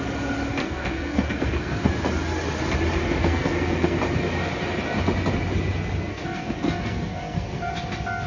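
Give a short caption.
Nagano Electric Railway 8500-series electric train (ex-Tokyu stainless commuter car 8516) passing close by. Its traction motors whine in a steadily rising pitch as it picks up speed, with wheel clicks over the rail joints.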